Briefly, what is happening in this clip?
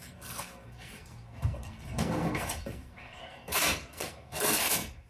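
Handling noises at a kitchen counter.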